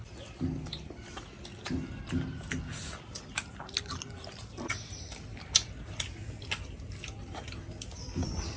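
People eating porotta and pork fry with their hands: faint chewing with scattered sharp smacking clicks from lips and fingers.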